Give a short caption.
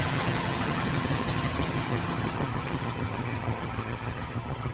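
SEPTA electric commuter train getting under way and running past on the rails.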